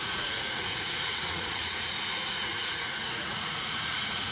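Saab 37 Viggen's Volvo RM8 afterburning turbofan running at ground idle: a steady high whine over a rushing hiss.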